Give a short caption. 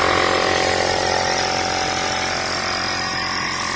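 Compressed-air paint spray gun with a siphon cup, hissing steadily as paint is sprayed, over the steady hum of the air compressor that feeds it.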